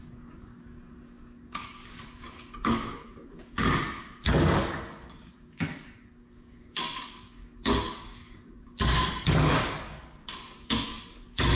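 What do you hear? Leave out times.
Hammer striking a spark plug socket held on the valve spring retainers of a Ford 302 cylinder head: sharp metal blows that knock the valve keepers loose so the springs come off without a spring compressor.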